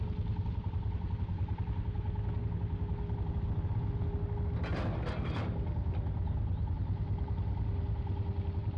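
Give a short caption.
Adventure motorcycle engine running steadily at low road speed on a rough dirt track.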